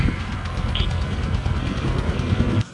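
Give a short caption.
Motorcycle riding at speed on a highway: heavy wind rush on the microphone over the running engine.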